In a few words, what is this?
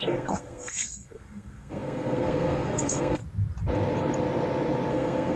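microphone noise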